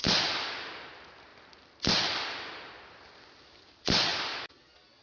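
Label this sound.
rifle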